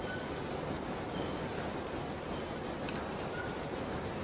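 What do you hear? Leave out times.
Rainforest cicadas buzzing in a steady high-pitched drone, with short faint chirps repeating through it and a few brief louder ticks.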